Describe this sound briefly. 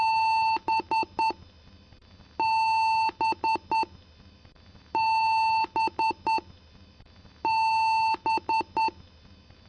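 Computer BIOS beeps on a tone of just under 1 kHz, in a repeating code.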